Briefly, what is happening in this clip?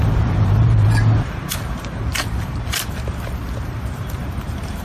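Knife filleting a lingcod.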